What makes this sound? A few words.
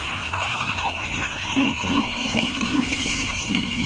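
water splashing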